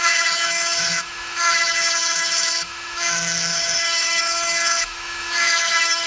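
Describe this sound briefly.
Handheld rotary tool whining at high speed as its small bit grinds at the rusty pocket knife.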